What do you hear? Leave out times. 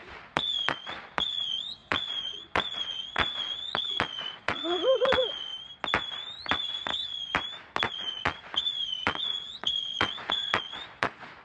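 Aerial fireworks going off.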